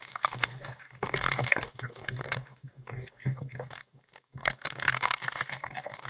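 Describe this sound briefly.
Muffled water sloshing and gurgling around an action camera's waterproof housing as it moves through slushy, ice-strewn lake water.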